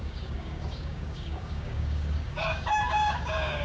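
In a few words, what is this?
rooster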